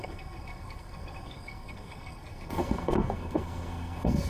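Sharp knocks and clatters of gear handled against the hard plastic deck of a sit-on-top kayak close to the microphone, a few about three seconds in and a quick cluster near the end. Before them, only a faint steady high-pitched tone.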